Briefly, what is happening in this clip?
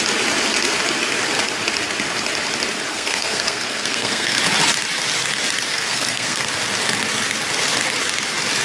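N-scale model commuter trains running on the layout's track: a steady hiss of small wheels on the rails.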